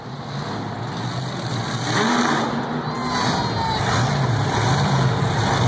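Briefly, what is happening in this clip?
Monster truck engine running and getting steadily louder as the truck approaches.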